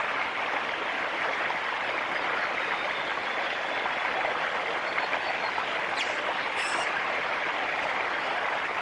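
A steady rushing hiss with a few short, faint, high-pitched chirps about six and a half seconds in.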